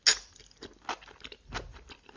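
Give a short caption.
Close-miked ASMR eating sounds: wet chewing and mouth clicks while eating Alfredo pasta. A few louder mouth sounds stand out.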